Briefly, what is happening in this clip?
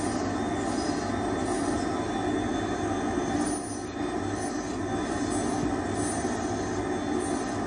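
Dental lab micromotor handpiece running at high speed, its bur grinding through the connectors of a milled pre-sintered zirconia disc to cut the crowns free. It gives a steady whine, with high squeals that come and go as the bur bites into the zirconia.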